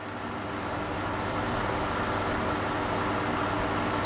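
A steady droning noise with a low hum under it. It swells in over the first second and then holds even, with a short click at the very start.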